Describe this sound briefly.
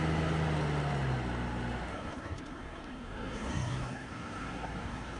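New Holland TM120 tractor's diesel engine running while ploughing with a Kuhn MultiMaster reversible plough.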